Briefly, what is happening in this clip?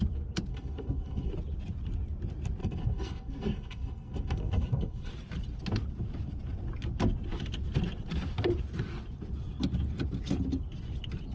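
Hands unplugging and handling plastic wiring connectors beside a 2005 Toyota Prius's 12-volt battery: scattered small clicks and rattles.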